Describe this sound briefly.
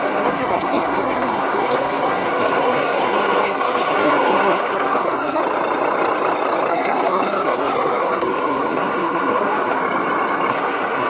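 Radio-controlled scale model Mercedes-Benz log truck driving under a load of logs: a steady motor running sound.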